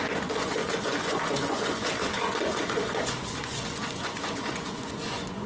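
Shaving brush whipping shaving-soap lather in a bowl: fast, wet, squishy strokes for about three seconds, then fading to faint working as the lather turns creamy.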